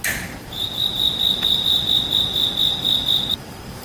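A sharp metallic click, then a cell phone's alert tone: a steady high chirping trill for about three seconds that cuts off suddenly.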